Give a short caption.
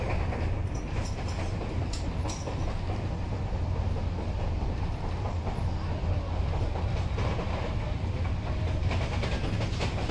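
Shatabdi Express passenger coach running at speed: a steady rushing rumble with repeated clickety-clack clusters of wheels striking rail joints.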